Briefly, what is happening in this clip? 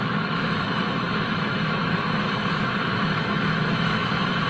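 Gas brazing torch flame running steadily, a loud hissing roar with a tonal hum, as a refrigerator's charging valve is brazed onto its copper tubing.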